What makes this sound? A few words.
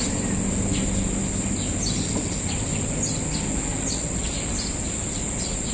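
insects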